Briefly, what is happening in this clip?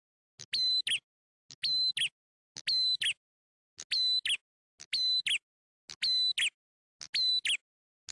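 Prenjak atas (ciblek klawu) lure call.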